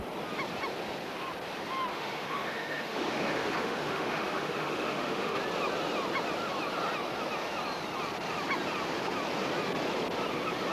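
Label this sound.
surf and birds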